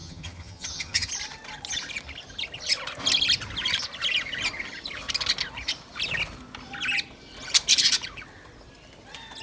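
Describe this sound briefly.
A flock of budgerigars chirping and warbling.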